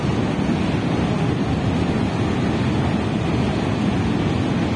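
Muddy flash-flood river in spate, rushing steadily and loudly.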